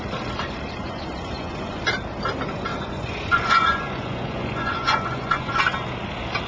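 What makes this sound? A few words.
metal post spike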